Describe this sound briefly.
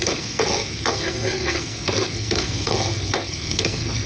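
Metal ladle scraping and clinking against a wok, with repeated irregular clinks, as chopped ginger and onion sauté in hot oil with a sizzle underneath.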